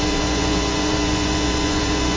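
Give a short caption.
Steady electrical mains hum with a faint hiss, several unchanging tones held together.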